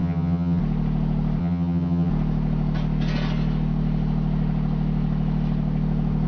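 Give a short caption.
Mini excavator engine running steadily.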